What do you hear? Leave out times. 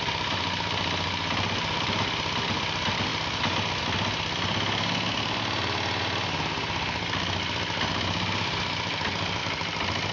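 Single-cylinder diesel engine of a diesel-converted Royal Enfield Bullet motorcycle idling steadily with a knocking beat.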